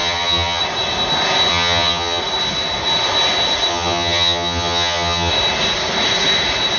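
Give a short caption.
Boeing 767-300's twin jet engines at taxi power as the airliner rolls head-on onto the stand: a steady high-pitched whine over a rumble, growing gradually louder as it approaches.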